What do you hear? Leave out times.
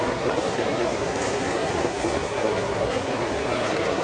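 Railway tank cars of a long freight train rolling past: a steady rumble and clatter of steel wheels on the rails.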